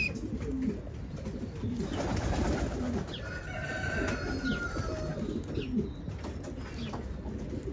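A flock of domestic pigeons cooing, low coos repeating over and over, with a few brief higher chirps among them.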